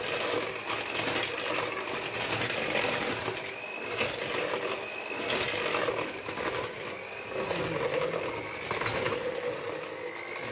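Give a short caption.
Electric hand mixer running, its beaters working a crumbly butter, sugar and egg-white dough in a plastic bowl. The motor's whine wavers up and down in pitch as the beaters drag through the dough, with a few knocks.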